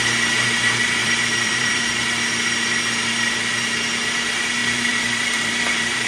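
Single-serve personal blender running steadily at full speed, its cup held down on the base while it purées a tahini sauce. The motor gives a constant whine.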